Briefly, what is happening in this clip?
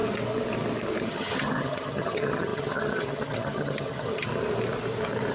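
Ragdoll mother cat purring steadily while nursing her newborn kittens.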